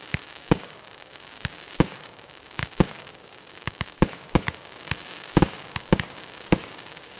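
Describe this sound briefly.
36-shot firework cake firing.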